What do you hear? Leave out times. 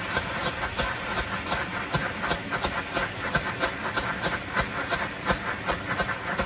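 Red pyrotechnic stroboscopes burning: a steady hiss packed with rapid crackling pops.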